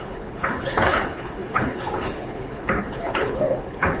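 Hydraulic floor jack being pumped by its long handle, four metallic clacks about a second apart, one with each stroke.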